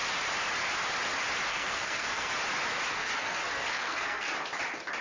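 Loud, steady rush of hissing noise, even across high and low pitches. Near the end it thins into scattered crackles and fades out.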